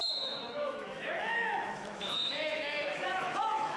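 Raised voices of coaches and spectators shouting in an echoing gymnasium during a wrestling bout, with two short, high-pitched squeaks, one just after the start and one about two seconds in.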